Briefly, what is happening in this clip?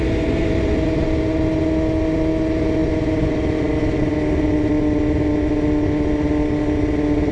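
BMW S1000RR inline-four engine running at a steady throttle on the move, its pitch easing slowly down over the stretch, under a steady rush of wind noise.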